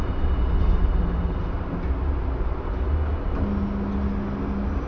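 Low rumble inside a Hiroshima Electric Railway streetcar as it rolls slowly and comes to a stop. A steady low hum starts about three and a half seconds in.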